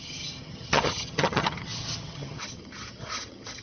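Handling noises: a few knocks and light metallic clinks, two louder ones about a second in, as the camera is moved and a metal aerosol can is set down on a concrete floor. A faint low hum stops about two and a half seconds in.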